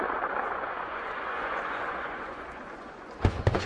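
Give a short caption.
Aerial fireworks shells bursting in a dense, rapid barrage of bangs.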